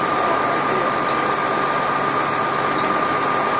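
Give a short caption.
Steady mechanical hum of idling bus engines and air-conditioning units, with a constant high whine over a broad, even rush of noise.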